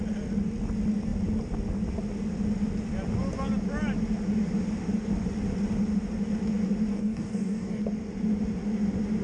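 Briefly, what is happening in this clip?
Steady wind and road rush on the microphone of a camera riding in a pack of road-racing bicycles, a constant loud noise with a low hum.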